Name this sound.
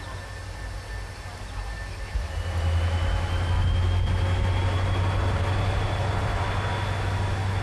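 diesel locomotive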